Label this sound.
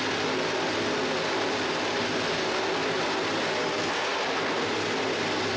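race car engine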